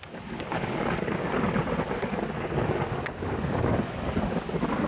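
Heavy rain falling, a dense steady hiss with sharp drop ticks here and there and a low rumble underneath that swells about four seconds in.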